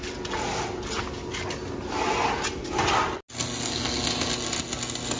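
Rubbing, rasping noise, then after a cut, arc welding on the steel gate hinges: a dense, steady crackle over a low hum.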